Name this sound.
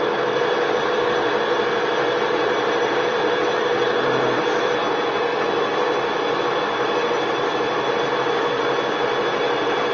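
lathe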